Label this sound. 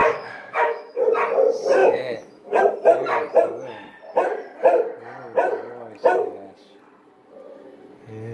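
dog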